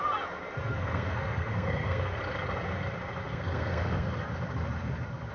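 Steel roller coaster train running along its track, a steady low rumble that comes in about half a second in.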